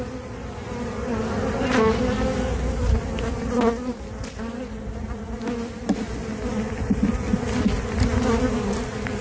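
Steady hum of a large honeybee colony swarming around an opened hive, the bees stirred up by the opening. A few short sharp knocks sound through it, the loudest about three and a half seconds in.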